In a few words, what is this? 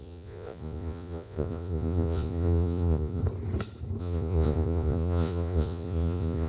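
footsteps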